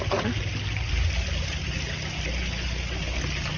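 Paper slips rustling and clicking as hands pick through them, mostly in the first half-second, then a steady background hiss with a low hum.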